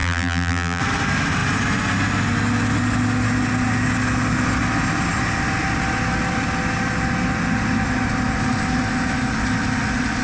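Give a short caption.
John Deere 2066 combine harvester running steadily while cutting corn: a continuous diesel engine and machinery drone.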